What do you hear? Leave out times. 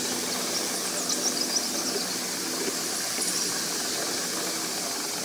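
Steady outdoor background hiss with faint, scattered high-pitched ticks and chirps.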